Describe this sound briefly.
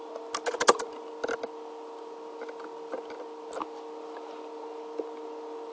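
Computer keyboard keystrokes.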